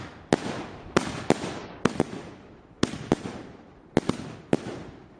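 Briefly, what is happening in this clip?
A 2-inch (50 mm), 49-shot firework cake, RFC Royal Fireworks 'Atlas', firing shot after shot.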